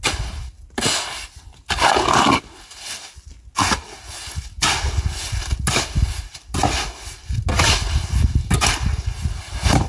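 A series of sharp knocks or blows at uneven spacing, roughly one a second, with a longer scraping sound about two seconds in, over a low rumble.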